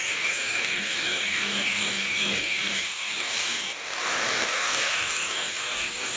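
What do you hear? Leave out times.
Angle grinder grinding the steel of a spanner, a loud steady grinding hiss broken by several brief dips.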